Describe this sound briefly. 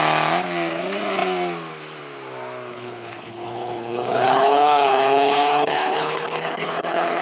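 Small hatchback slalom race car's engine revving hard. Its pitch drops and climbs again several times as the car slows for and accelerates out of the cone chicanes.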